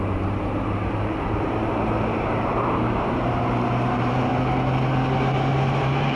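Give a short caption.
Car engine and road noise heard from inside the car as it drives through town.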